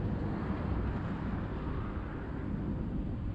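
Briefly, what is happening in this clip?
Van driving slowly along a dirt road, heard from inside the cab: a steady low engine and tyre rumble.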